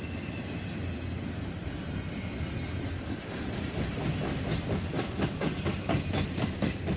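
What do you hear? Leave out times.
Freight cars rolling past on the nearest track: a steady rumble of steel wheels on rail with rapid clickety-clack as the wheelsets cross rail joints, swelling louder a few times.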